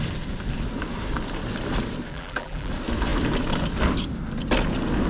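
Mountain bike being ridden over a dirt trail: wind rumbling on the microphone, with tyre noise and the bike's rattles and knocks, the sharpest knock about four and a half seconds in.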